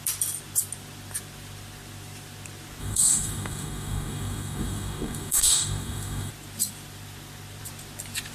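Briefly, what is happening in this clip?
Scissors snipping through the thin aluminium of a beer can to strip it from a cured concrete casting.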